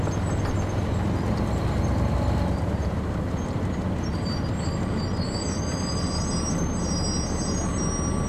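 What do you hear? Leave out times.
Cummins C8.3 diesel engine of a 1996 Nova Bus RTS transit bus running steadily, heard from inside the bus.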